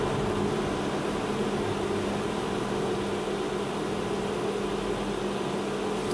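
A sodium carbonate electrolysis bath fizzing and bubbling steadily as gas comes off the electrodes under a heavy current of about 30 amps from a DC stick welder, over a low, steady hum from the welding machine.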